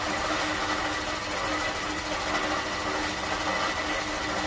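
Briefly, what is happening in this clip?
Emery stone flour mill, driven by a 2 HP electric motor through a V-belt, running steadily while grinding grain between its 12-inch emery stones: a constant mechanical hum with a thin high whine.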